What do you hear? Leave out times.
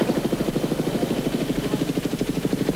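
Helicopter rotor chopping with a fast, even beat, the engine and rotor noise steady throughout.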